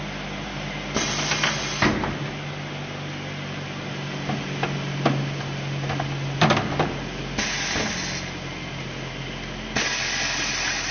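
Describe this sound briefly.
PVC window corner-cleaning machine running through its cycle.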